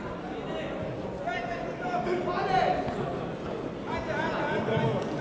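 People's voices calling out and talking across a large sports hall, over a steady background hum of the crowd.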